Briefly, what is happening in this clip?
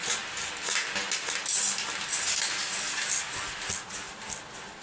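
Plastic blister packaging and card crackling, and a Scotch 5-inch blunt-tip scissors clicking against a hard stone floor as it is taken out of its pack and set down.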